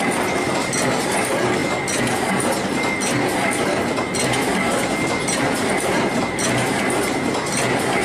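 Chain-making machine running, with a dense, steady metallic clatter of small clicks over continuous machine noise and a faint steady high tone.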